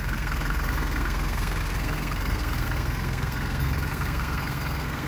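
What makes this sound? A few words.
truck engine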